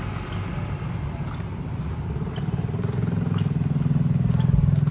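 A vehicle engine running at low revs, growing louder and rising slightly in pitch over the last couple of seconds.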